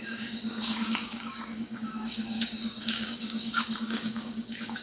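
Close-up wet mouth sounds of a person eating spaghetti: chewing and slurping with soft smacks and small clicks, over a steady low hum.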